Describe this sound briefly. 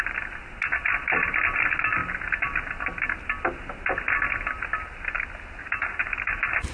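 Black peppercorns dropped by hand into a small wooden cup.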